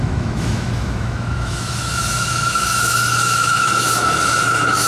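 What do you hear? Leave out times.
New York City Subway R179 train standing at the platform with a steady low hum.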